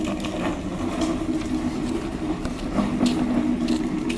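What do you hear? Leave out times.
A Ford Explorer Sport's 3.5-litre EcoBoost twin-turbo V6 idling steadily through a Borla aftermarket exhaust, heard at the tailpipe tips.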